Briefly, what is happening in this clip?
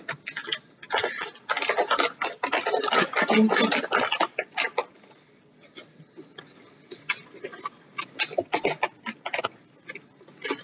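Plastic bag of brown sugar crinkling and crackling as it is handled and sugar is scooped and tipped into a plastic measuring cup.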